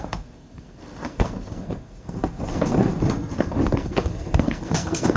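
Stiff nylon softbox fabric rustling, with scattered knocks and clicks as a bent support rod is worked into place. The rustling and clicking grow busier in the second half.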